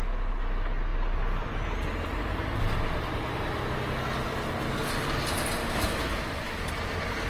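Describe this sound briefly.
Volvo FH 460 truck's 13-litre six-cylinder diesel idling steadily inside the cab while other vehicles pass by a few times.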